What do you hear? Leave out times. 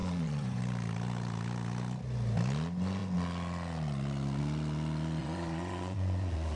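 Off-road 4x4's engine revving hard as it climbs a dirt slope.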